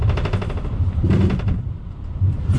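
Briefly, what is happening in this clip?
Steady low rumble of an Airbus A380 taxiing, heard on the flight deck, with short crackly bursts of noise now and then.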